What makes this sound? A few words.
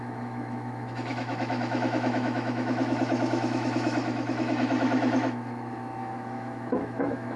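electric motor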